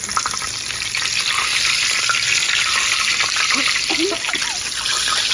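Breaded fish fillets deep-frying in hot oil in a disco (plow-disc pan): a steady sizzle full of small crackling pops.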